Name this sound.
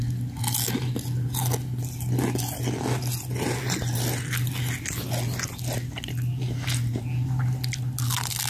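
footsteps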